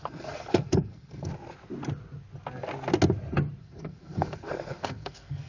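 Irregular metallic clicks and clunks from a Camaro's clutch linkage as it is moved and fitted by hand. The two loudest knocks come about one second and three seconds in.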